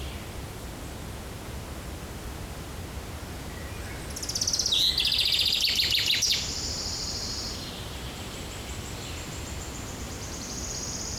Soundscapes > Nature
Forest ambient with a birdsong (spatial)
ambient, birds, forest, nature